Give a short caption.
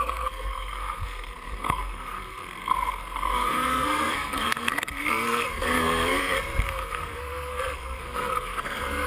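Dirt bike engine heard from a camera mounted on the bike, revving up and down repeatedly as the rider works the throttle over a rough, muddy off-road course.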